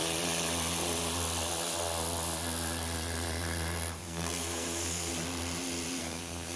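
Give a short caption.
Greenworks 2000 psi electric pressure washer running: a steady motor hum under the loud hiss of the water jet hitting the boat.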